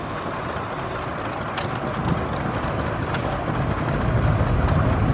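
Steady outdoor background rumble and hiss of a vintage tractor show, with distant engine noise and a few faint clicks.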